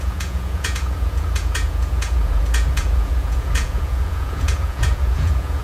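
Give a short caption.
A steady low background rumble.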